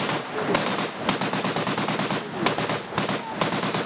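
Automatic gunfire: repeated short bursts of rapid shots about a second apart, with single shots between.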